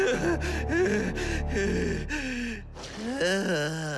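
Several voices gasping and sighing out of breath, a string of short breathy sounds, then one longer drawn-out groan near the end: tired, disappointed students after a failed attempt.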